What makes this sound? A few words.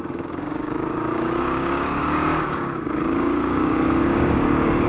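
motorcycle engine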